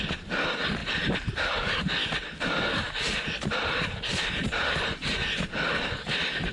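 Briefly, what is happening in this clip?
A trail runner's footsteps on a dry, leaf-covered dirt path in a steady running rhythm, with panting breath and rustling from the body-worn camera's movement.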